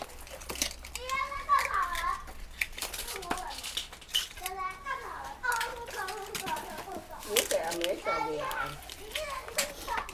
芳苑鄉芳中村, Changhua County - Small village
A group of old women are digging oysters, Children are playing
Zoom H6 MS +Rode NT4
Changhua County, Fangyuan Township, 芳漢路芳二段